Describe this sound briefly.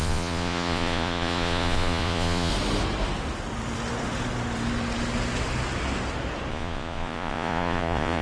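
City street traffic: a steady wash of car engine and tyre noise from passing vehicles, with low engine hum rising and fading as vehicles go by.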